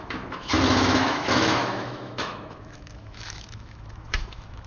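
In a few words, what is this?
power drill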